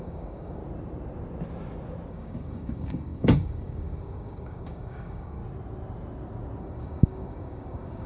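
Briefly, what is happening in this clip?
An RV entry door being handled over a steady low rumble.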